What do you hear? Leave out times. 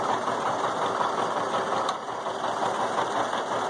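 A vehicle engine running steadily at an even speed.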